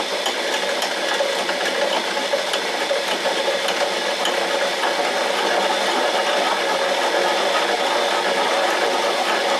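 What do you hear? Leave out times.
Drill press driven by an automatic washing-machine motor at low speed, a 16 mm twist drill cutting into steel plate: steady motor whine under the grinding, crackling cut of the bit as the steel chips curl off. The motor is labouring under the load at these low revs but holding its speed.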